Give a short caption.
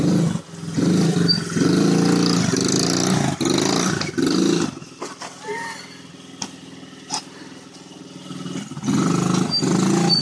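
Small 50cc mini dirt bike engine being ridden.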